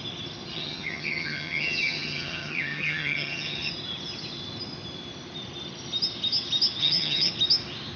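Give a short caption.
Songbirds singing in near quiet.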